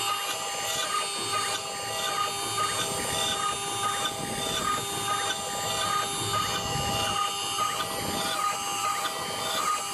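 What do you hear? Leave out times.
CNC milling machine's end mill cutting a pocket into a block of ebony wood. A steady spindle whine runs under a cutting noise that rises and falls in an even, repeating rhythm.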